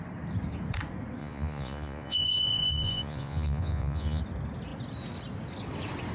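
Outdoor ambience with no train passing: wind gusting on the microphone and birds chirping. There is a sharp click about half a second in, and a short steady high beep about two seconds in.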